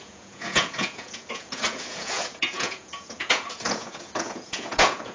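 Irregular knocks, clatters and rustling of hands-on work: a worker handling air-conditioner piping and climbing onto a metal stepladder, with the loudest knock near the end.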